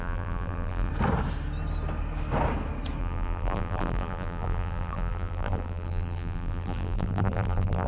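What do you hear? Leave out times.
Natural-gas Waste Management side-loader garbage truck running, with a steady hydraulic whine and knocks and clunks as its automated arm grabs, lifts and dumps a blue recycling cart.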